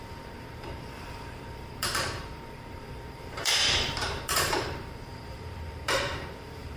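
Ratchet wrench tightening the mounting bolt of a motorcycle's slip-on exhaust, the tool clinking against the bracket. Four sharp clinks, unevenly spaced, the loudest about three and a half seconds in, with fainter ticks between.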